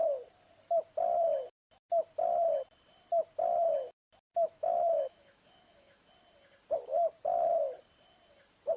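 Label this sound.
dove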